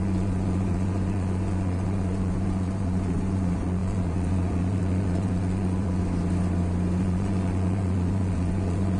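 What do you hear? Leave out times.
Vehicle engine heard from inside the cab, running with a steady, loud hum while climbing a steep street.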